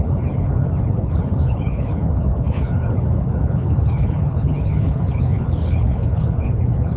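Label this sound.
bird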